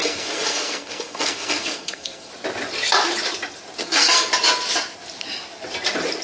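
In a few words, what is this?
clatter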